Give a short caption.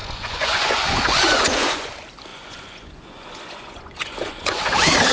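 DeWalt cordless drill spinning a K-Drill ice auger through slush and water in a hole in the ice, in two runs.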